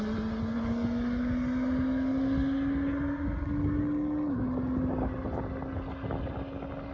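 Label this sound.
motorcycle engine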